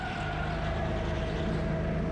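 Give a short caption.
Sodi 270 cc four-stroke kart engine running hard, its pitch climbing as it accelerates and falling away several times as it comes off the throttle, lap after lap of rising and falling revs. A few sharp knocks stand out over it.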